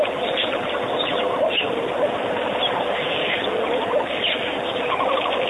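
A busy chorus of many birds chirping and calling, with short calls overlapping throughout.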